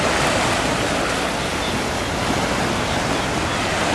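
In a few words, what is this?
ocean waves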